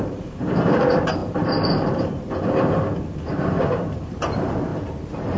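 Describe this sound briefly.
Case 230 square baler's needles and knotter drive being turned over slowly, with uneven metallic scraping and clunks as the needles swing up through the bale chamber.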